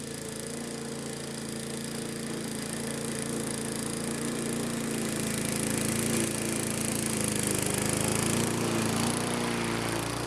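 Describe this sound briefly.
Walk-behind gas rotary lawn mower running while cutting tall ragweed, its engine pitch wavering slightly.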